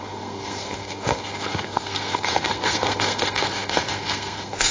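Cloth napkin wiping the neck of a freshly uncorked wine bottle: soft rustling and small clicks, with a click about a second in and a sharp knock near the end, the loudest sound.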